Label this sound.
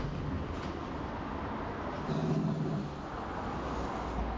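road traffic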